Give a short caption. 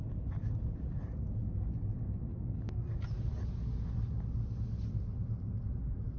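Car driving, heard from inside: a steady low rumble of engine and road noise, with a few faint clicks.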